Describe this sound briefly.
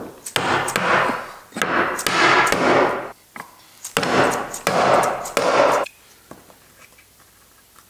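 A metal-cutting bandsaw runs steadily with a strong low hum as it cuts an aluminium bar.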